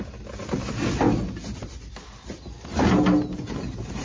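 Clunks, knocks and scraping as an old truck's bench seat is worked loose and pulled from the cab, with two louder bangs about a second in and about three seconds in.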